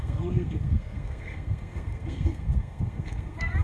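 Brief, faint snatches of voices over a low, uneven rumble, with a clearer voice rising just before the end.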